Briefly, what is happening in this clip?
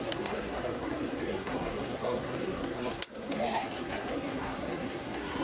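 Crowd chatter in a busy dining hall, with a metal fork clinking and scraping on a ceramic plate as fruit is pushed off it, and a couple of sharp clinks.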